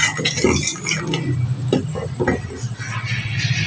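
A metal ladle clicking and tapping lightly against the side of a steel cooking pot a few times as simmering milk for kheer is stirred, over a faint steady low hum.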